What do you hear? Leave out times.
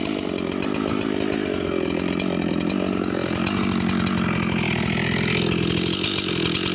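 Makita EA7300P 73 cc two-stroke chainsaw with a 20-inch bar and Stihl RS chain, cutting through a beech log at full throttle, its note wavering under load.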